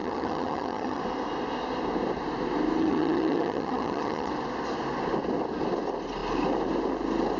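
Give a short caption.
Steady, loud road-traffic noise heard from an open three-wheeled motorcycle on the move: its engine running amid the rumble of buses and cars alongside.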